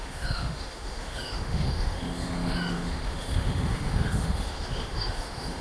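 Wind buffeting the microphone in gusts, under songbirds singing short falling chirps and trills. A low steady hum sounds for about a second in the middle.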